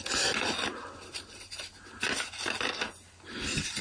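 An old cardboard box being handled: rustling and scraping of the cardboard, with a few sharp clicks as it is turned in the hands.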